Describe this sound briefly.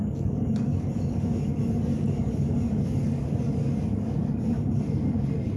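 Cabin noise inside a Siemens Nexas electric suburban train under way: a steady rumble of the wheels on the track, with a low, even hum.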